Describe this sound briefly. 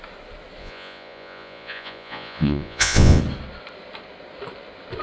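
Wooden interior door being handled.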